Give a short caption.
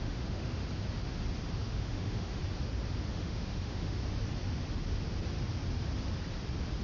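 Punch Bowl Falls on Eagle Creek pouring into its pool: a steady rushing roar of falling water.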